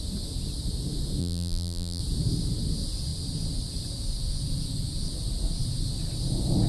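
Outdoor garden ambience: a steady high insect drone with a low wind rumble on the microphone, and a brief rustle about six seconds in.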